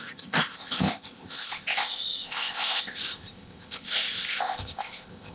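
Scissors snipping and rustling the clear plastic wrap of a rolled foam mattress: faint, scattered crinkles and small clicks.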